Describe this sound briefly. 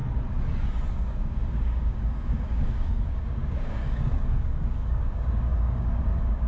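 Steady low rumble of a car driving slowly in city traffic.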